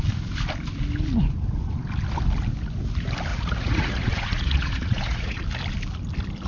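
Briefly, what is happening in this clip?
Water sloshing and splashing with branches and leaves rustling as a person wades and reaches by hand through flooded brush.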